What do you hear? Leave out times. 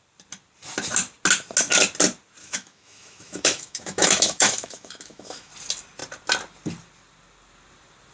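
Plastic housing of a motor protection switch being pried apart with a screwdriver and a knife: scattered sharp clicks, snaps and scrapes of plastic and metal tool tips.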